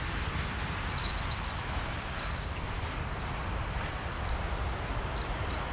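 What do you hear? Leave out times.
Outdoor ambience.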